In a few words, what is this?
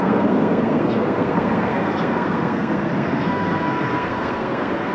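jet engine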